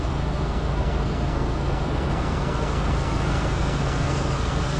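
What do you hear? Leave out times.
Helicopter in flight: a loud, steady drone of engine and rotor with a strong low hum. The hiss on top thins out and returns a few times.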